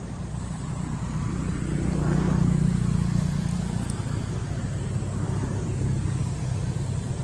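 A motor vehicle's engine passing, growing louder to a peak about two and a half seconds in and then easing back to a steady low hum.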